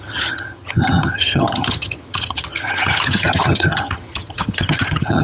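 Typing on a computer keyboard: quick, irregular runs of keystroke clicks as words are typed.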